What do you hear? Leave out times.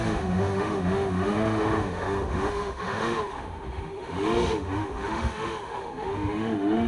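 OS GT33 single-cylinder two-stroke petrol engine and propeller of a radio-controlled Extra 330 aerobatic model plane in flight.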